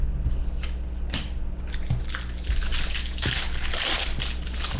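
Foil wrapper of a trading-card pack being torn open and crinkled by hand, the loudest tearing about four seconds in.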